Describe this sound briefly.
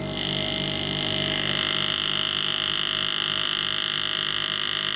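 Pneumatic engraving handpiece (air-driven graver) running as its point cuts into a nickel coin.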